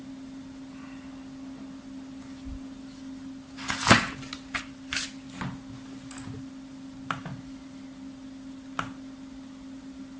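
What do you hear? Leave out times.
Laptop keystrokes and clicks in scattered, irregular clusters as a web address and search are typed and links clicked.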